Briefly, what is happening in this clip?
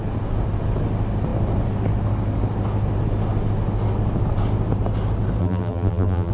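A steady low mechanical hum runs unchanged under faint outdoor background noise, with only a few faint scattered clicks.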